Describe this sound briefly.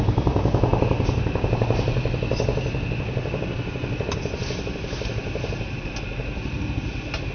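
A metal ladle stirs and scrapes in a wok on a gas burner, with scattered sharp clinks against the pan.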